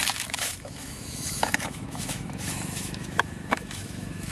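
Hands mixing dry fish-bait powder in a plastic basin and handling a plastic jar: soft scraping with a few sharp clicks, over a steady low rumble.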